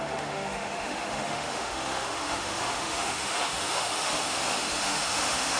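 Blender switched on and running steadily, pureeing cooked tomatillos and garlic in their cooking liquid into a green sauce.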